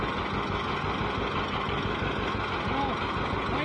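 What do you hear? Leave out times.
John Deere 60's two-cylinder engine idling steadily, a fast, even pulsing beat.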